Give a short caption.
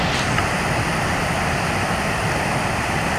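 Steady wind rumbling on the microphone over the wash of ocean surf.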